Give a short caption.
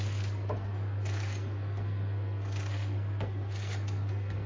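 Kitchen knife cutting pieces off a soft vegetable held in the hand.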